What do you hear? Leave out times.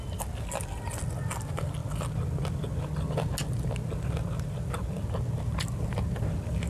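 Close-up eating sounds: chewing fried fish and rice eaten by hand, with many small sharp mouth clicks and smacks, over a steady low hum.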